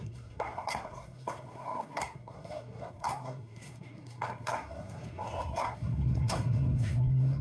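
A hand scrapes ground cumin and mustard paste off a stone grinding slab, with glass bangles on the wrist clicking in scattered sharp ticks. A low steady hum comes up about two-thirds of the way in.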